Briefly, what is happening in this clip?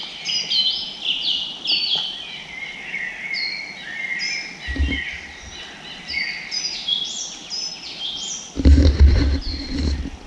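Woodland birds singing in a conifer forest: many short, high chirping phrases overlapping throughout.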